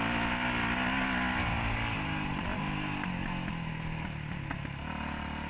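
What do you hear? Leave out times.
Yamaha YZ426F four-stroke single-cylinder dirt bike engine, close up from the rider's chest, revving up and easing off again and again as the rider works the throttle through the gears.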